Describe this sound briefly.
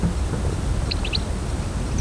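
European goldfinches twittering and calling in quick bursts of short, bright notes and trills, over a steady low rumble.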